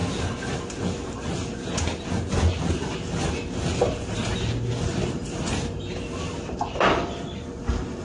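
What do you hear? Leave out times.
Wet cloth being rubbed and scrubbed across a white enamel gas stovetop, a continuous rubbing and scraping with small taps.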